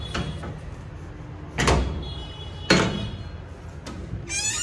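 Steel grille gate being unbolted and pulled open: two sharp metal clanks about a second apart, each with a short ring. Near the end a dog starts to whine.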